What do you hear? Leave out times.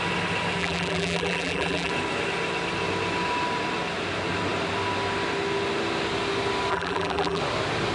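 Concrete Genie floor grinder running steadily as it grinds a concrete floor right up to the wall edge, a continuous machine drone with a few held tones.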